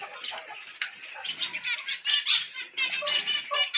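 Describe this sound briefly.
A flock of small aviary birds chirping and twittering, with many quick high chirps overlapping.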